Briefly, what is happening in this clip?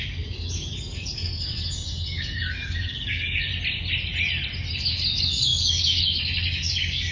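Early-morning chorus of several songbirds singing over one another, with overlapping chirps and repeated fast trills. A steady low hum sits underneath.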